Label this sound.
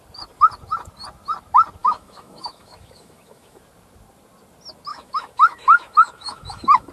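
dog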